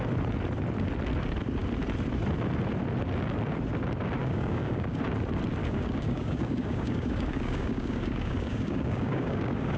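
Heavy wind rumble on the helmet-mounted microphone, mixed with a dirt bike's engine running steadily at riding speed on a dirt track.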